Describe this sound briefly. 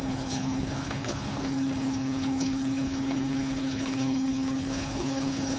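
Rear-end garbage truck's hydraulic packer running a compaction cycle, sweeping and crushing bagged trash into the body. The truck's engine and hydraulics give a steady drone, broken by scattered clanks and crunches.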